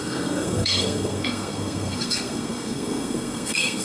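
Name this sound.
spoon and bowl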